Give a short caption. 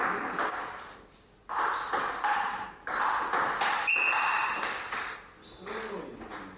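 Table tennis rally: the ball cracking off the rubber-faced bats and bouncing on the table in a quick run of sharp pings.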